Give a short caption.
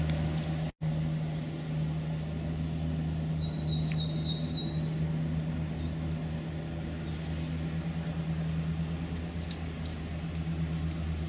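Urban garden ambience.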